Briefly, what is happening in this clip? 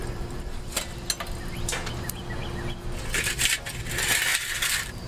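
Charcoal clinking and rattling in a metal chimney starter as it is handled: scattered sharp clinks.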